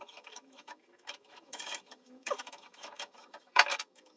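Pliers and metal parts clicking and scraping against a rusty bayonet held in a steel bench vise: a string of small irregular clicks, with one louder metallic clack near the end.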